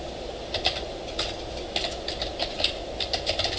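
Computer keyboard being typed in short irregular runs of keystrokes, busier in the second half, over a steady low room hum.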